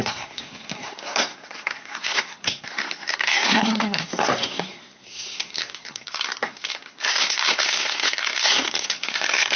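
Scattered clicks and rustles of a cardboard blind box being opened, then a foil blind-box bag crinkling as it is handled and worked open, dense and continuous for the last couple of seconds.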